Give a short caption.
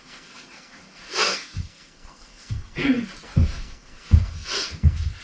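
A dog panting rapidly and unevenly.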